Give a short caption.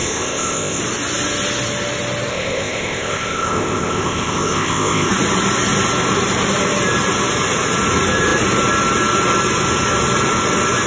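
Tennant T16 ride-on floor scrubber running as it drives along, a steady whir of its scrub-brush and vacuum motors.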